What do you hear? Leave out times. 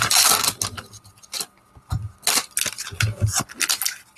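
Foil wrappers of baseball trading-card packs being torn open and crinkled by hand, in repeated bursts of rustling with short pauses between.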